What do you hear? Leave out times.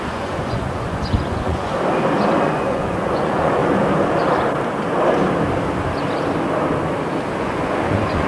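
Outdoor city ambience heard from a rooftop.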